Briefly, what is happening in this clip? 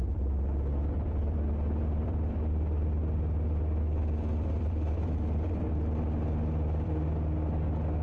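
A Cessna 152's Lycoming O-235 four-cylinder engine and propeller running, heard from inside the cabin as a loud, steady low drone.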